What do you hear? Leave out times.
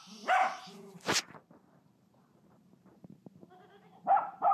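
Battery-powered plush laughing monkey toy playing its laugh.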